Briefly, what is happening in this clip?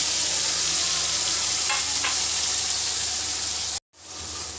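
Wet onion, garlic and ginger paste hitting hot oil in a kadhai and sizzling loudly at once in a dense hiss.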